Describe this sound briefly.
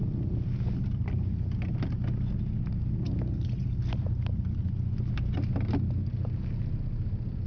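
A fishing boat's engine running steadily.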